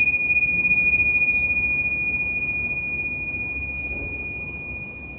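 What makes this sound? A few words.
tingsha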